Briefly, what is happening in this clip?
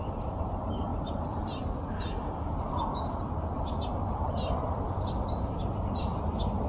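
Small birds chirping, many short calls repeating through the whole stretch, over a steady low background noise.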